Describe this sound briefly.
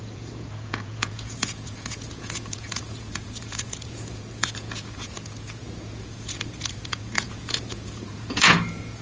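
Thin plastic piping bag crinkling and tearing as it is peeled off the yellow slime inside.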